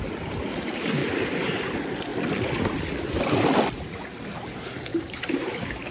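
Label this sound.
kayak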